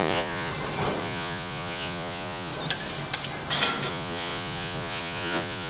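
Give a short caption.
A closed, hot prawn-cracker press cooking a whole prawn between its steel plates.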